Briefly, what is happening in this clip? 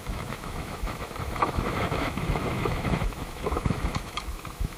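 Wind rumbling on the microphone, with scattered light knocks and clicks of fishing tackle being handled in a small boat.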